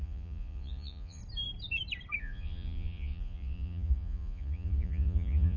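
A western meadowlark sings one fluty, tumbling phrase of quick falling notes about half a second in, followed by a few fainter short notes, over a steady low rumble.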